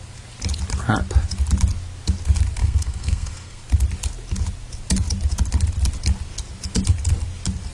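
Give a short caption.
Typing on a computer keyboard.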